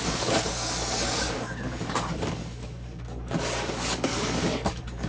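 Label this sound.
styrofoam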